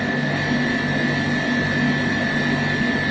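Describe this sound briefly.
Steady drone of a running machine.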